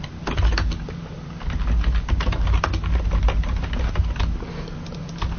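Computer keyboard typing: quick, irregular keystrokes with a brief lull about a second in, over a low steady hum.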